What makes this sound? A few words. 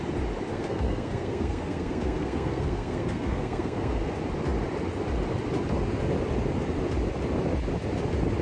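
ocean surf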